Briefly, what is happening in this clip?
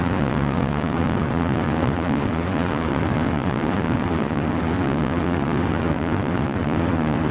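Harley-Davidson Softail V-twin engine running at a steady cruising speed, its low engine note holding level, under heavy wind and road noise on the camera.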